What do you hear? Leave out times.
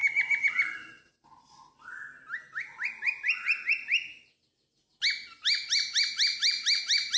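Cockatiel whistling a rapid, evenly pulsed trill at a steady high pitch.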